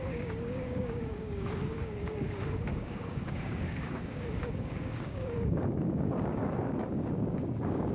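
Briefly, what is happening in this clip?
Wind buffeting the microphone and water washing past the hull of a sailboat under way, a continuous loud rush.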